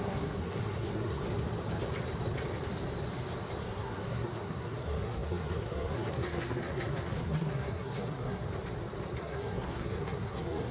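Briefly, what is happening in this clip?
Funicular car running on its inclined rails: a steady rumble with rapid clicking and rattling from the wheels and track.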